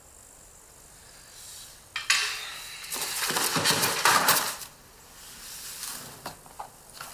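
Laboratory glassware clinking and rattling, starting with a sharp knock about two seconds in and loudest around three and a half to four and a half seconds in, then a few small clicks.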